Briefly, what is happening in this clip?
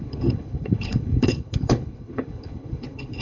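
Irregular metal clicks and clinks as a hex key works the clamp bolt of the steel side handle on a Makita HM1306 demolition hammer and the handle is shifted on its clamp. A few of the clinks are sharper and louder than the rest.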